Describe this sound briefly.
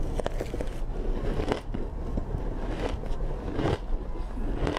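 Close-miked crunching and biting of shaved ice eaten by the spoonful: a dense, continuous run of crisp crackles and crunches.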